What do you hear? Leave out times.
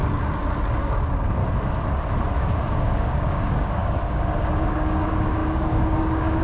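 Steady low rumble of wind buffeting the microphone and tyres rolling on an asphalt path during a ride. A steady hum fades in and out several times.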